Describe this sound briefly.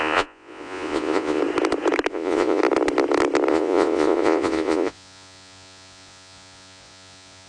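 Two-way radio channel.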